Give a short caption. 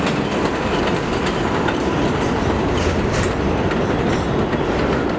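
New York City subway train running along an elevated line past the station platform, its wheels on the rails making a steady, loud rush.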